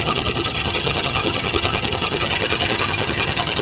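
Farm tractor engine idling steadily, a faint even low chugging.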